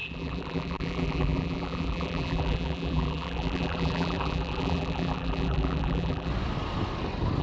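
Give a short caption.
Yamaha XTZ 150 motorcycle's single-cylinder engine running at low speed, its pitch drifting up and down as the bike creeps between rows of cars, over a steady rumble.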